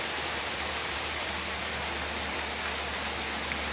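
Heavy rain falling steadily on tree leaves and bare ground: an even hiss with a few single drops standing out.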